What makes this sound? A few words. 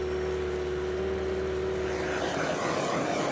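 motor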